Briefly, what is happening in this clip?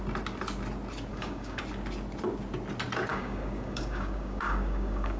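Scattered light clicks and taps of small plastic and metal parts being handled while a handheld LCR meter is taken apart.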